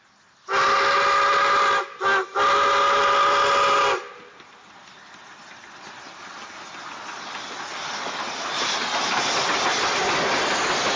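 Steam locomotive 621's whistle sounding several tones at once in a long blast, a short one and another long one. Then the train's hiss and running clatter build steadily louder as it approaches and passes.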